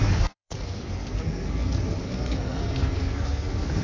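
Steady hiss over a low rumble from a vehicle moving along a wet, slushy road. The sound cuts out completely for a moment about half a second in, then carries on a little quieter.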